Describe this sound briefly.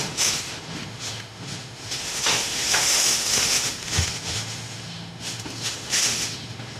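Thin clear plastic bags crinkling and rustling in irregular bursts as flatbreads are packed into them.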